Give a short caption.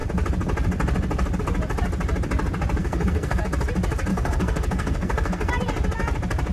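Brienz Rothorn Bahn rack-railway carriage in motion, heard from on board: a steady, loud, low rumble of the train running on the mountain track.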